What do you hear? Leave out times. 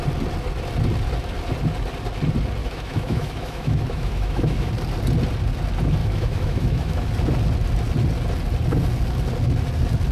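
Heavy rain falling on a car's roof and windshield, heard inside the cabin: a dense, uneven patter of drops over a steady low rumble.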